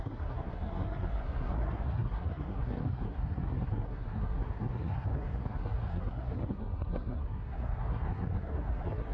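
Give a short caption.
Steady wind rush buffeting the microphone over the road noise of a moving vehicle.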